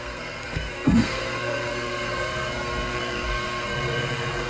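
Steady electrical mains hum, with a brief louder noise about a second in and a faint click near the end.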